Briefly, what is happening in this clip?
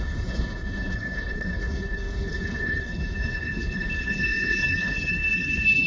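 CSX freight train's steel wheels rolling over the rails with a steady low rumble.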